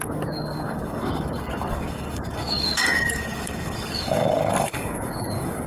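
One short, low animal sound about four seconds in, set among a few sharp clicks.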